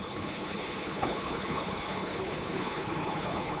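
Steady hum and rumble of a standing electric suburban local train (EMU), heard from inside the coach, slowly growing a little louder, with one faint click about a second in.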